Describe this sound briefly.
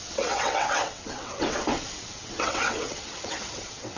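A metal spoon stirring and scraping a thick, wet dry-fruit laddoo mixture around a pan in repeated strokes.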